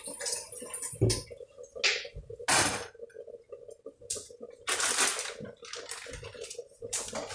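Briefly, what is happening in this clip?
Kitchen sink tap running while a pan is rinsed, with knocks and clatter of cookware against the sink.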